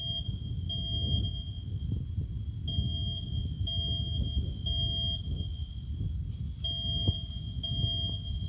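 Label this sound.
smoke alarm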